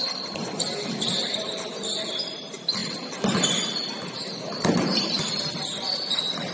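Basketball sneakers squeaking on a hardwood gym court in a series of short, high squeals, with a couple of thuds of the ball bouncing, in a hall that echoes.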